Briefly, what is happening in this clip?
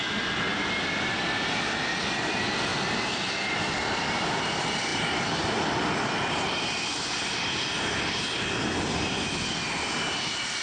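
English Electric Lightning's two Rolls-Royce Avon turbojets running.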